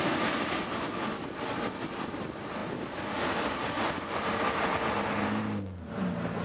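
Freight train of tank cars rolling away over the grade crossing, a steady rolling noise that eases as the last car pulls off. From about five seconds in, a diesel locomotive's engine runs with a steady low hum.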